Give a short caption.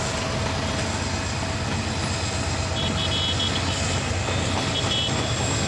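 Diesel-hauled passenger train passing at close range.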